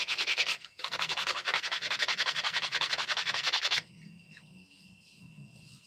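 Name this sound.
sandpaper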